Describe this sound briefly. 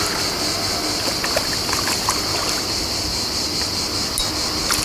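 Light splashing of a hooked fish struggling at the surface of the water.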